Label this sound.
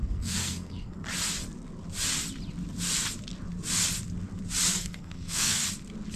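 swishing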